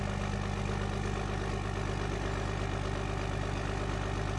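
A 2007 Dodge's 5.9-litre Cummins inline-six turbo-diesel idling steadily through twin 7-inch exhaust stacks. The engine is still warming up after a cold start, its exhaust steaming white.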